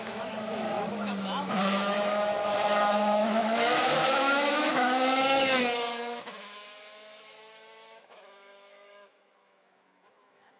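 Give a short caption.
DTM touring-car racing engines at full throttle on a hill climb, three cars passing in turn.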